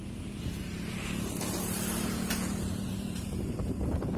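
Engine and road noise of a moving vehicle heard from inside it: a steady low rumble with an engine drone that holds from about a second in until past three seconds, growing a little louder near the end.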